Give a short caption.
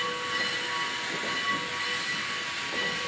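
Heisler geared steam locomotive venting steam: a loud, steady hiss with steady whistle-like tones sounding through it.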